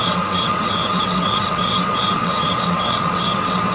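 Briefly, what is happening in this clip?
Crickets chirping in a fast, even pulse over a steady hum and whine.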